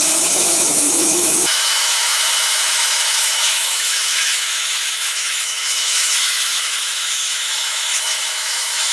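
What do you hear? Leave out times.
OMAX abrasive waterjet cutting through a plastic computer speaker: a loud, hissing jet.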